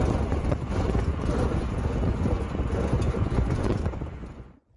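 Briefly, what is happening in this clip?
Loud wind and road noise from a moving vehicle, heavy and rumbling in the low end.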